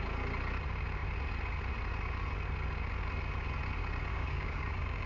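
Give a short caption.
Tractor engine running steadily to drive a hydraulic post hole auger boring into dry soil.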